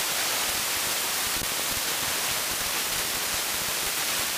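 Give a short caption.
Loud, even static-like hiss, strongest in the high range, that never changes in level and shows no separate knocks, voices or tones.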